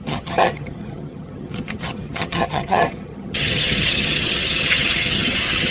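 A serrated knife saws through an orange on a wooden cutting board in several short strokes. A little past halfway, water from a kitchen tap starts suddenly and runs steadily onto raspberries in a metal mesh strainer, louder than the cutting.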